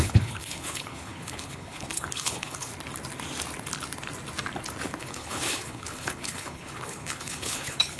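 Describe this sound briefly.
A corgi and a cat chewing and smacking on salmon.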